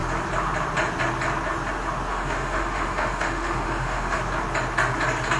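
Rice-flour and semolina coated maral (snakehead) fish steaks shallow-frying in oil on an iron tava over low heat, sizzling steadily with frequent small crackles.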